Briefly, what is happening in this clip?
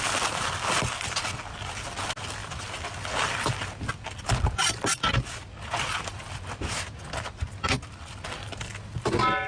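Spring onion stalks rustling and crackling as they are handled and cut on a wooden chopping board.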